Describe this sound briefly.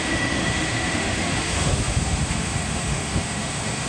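A 1999 Chevrolet Suburban's engine idling steadily, heard close up in the open engine bay.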